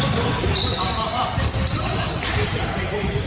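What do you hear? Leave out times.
Basketball game play: a ball bouncing on a hardwood gym court, with players' indistinct calls and shouts, all echoing in a large gym.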